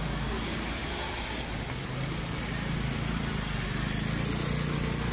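Road traffic: a motor vehicle's engine running, its low hum growing louder in the second half.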